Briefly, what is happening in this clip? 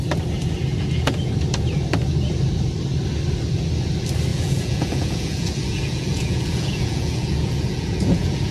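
Car cabin noise: a steady low engine and road rumble, with scattered light ticks of rain on the windshield.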